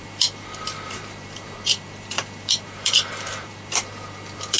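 A knife tip chipping and scraping a brittle, glass-like film out of an aluminium strip: irregular sharp clicks and ticks, about a dozen, over a low steady hum.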